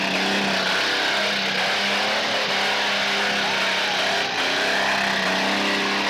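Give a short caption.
Very loud car engine held at high revs while the car spins through doughnut manoeuvres, with tyres screeching over it.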